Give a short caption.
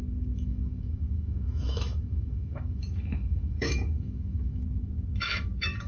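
Tableware clinking.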